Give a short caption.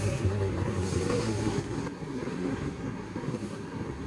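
Cars of a mixed freight train (coil-steel cars, autoracks, tank cars and hoppers) rolling past close by: a steady rumble of steel wheels on the rails with clacking over the rail joints.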